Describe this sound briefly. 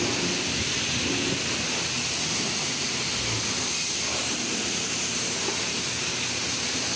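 Steady hiss of water from a self-serve car wash's high-pressure spray wand, rinsing a pickup truck's wheel and side panels.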